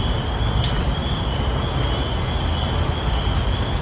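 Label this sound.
thunder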